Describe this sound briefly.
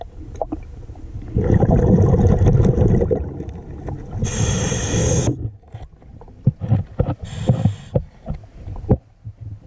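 Scuba diver breathing through a regulator underwater: hissing inhalations alternate with two long, rumbling streams of exhaled bubbles. Sharp little clicks and knocks come in between.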